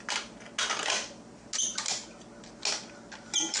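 Hard plastic parts of a Green Star twin-gear juicer clacking and knocking together as the filter screen and housing are fitted onto the machine by hand. The clacks come in an irregular series.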